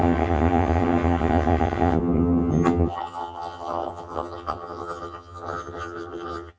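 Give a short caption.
Tea being made in a ceramic mug.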